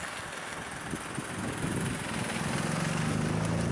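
Ol12-7 steam locomotive approaching under steam, its exhaust chuffing. A low running rumble comes in about halfway through and the sound grows steadily louder.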